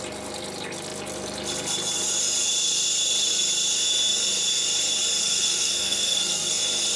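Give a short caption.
Diamond Pacific Genie lapidary machine running with its water drip, a steady motor hum.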